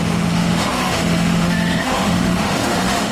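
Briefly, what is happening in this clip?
International/Bridgeport pup garbage truck's engine running as the truck drives up a narrow street, its pitch rising and falling as it pulls.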